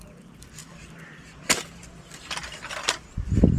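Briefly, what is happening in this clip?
Scattered light clinks and clicks of kitchenware being handled.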